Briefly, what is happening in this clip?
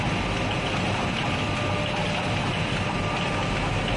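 DBZS label finishing machine with hot foil and silkscreen units running steadily: a continuous mechanical hum, with a few faint steady whining tones through it.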